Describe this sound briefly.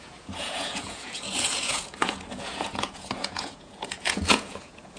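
A paper carton of heavy cream being opened by hand: the carton crinkles and tears as its spout is pulled open, with several sharp snaps.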